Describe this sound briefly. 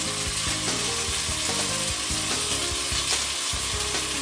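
Chicken pieces frying in hot oil with ginger and onion in a pot, a steady sizzle.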